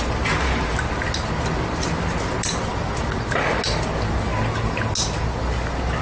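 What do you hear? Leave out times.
Siberian chipmunk gnawing a strand of dry noodle, the noodle snapping and crunching in sharp, irregular clicks.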